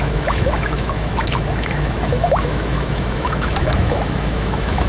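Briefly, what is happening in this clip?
River water flowing at a weir.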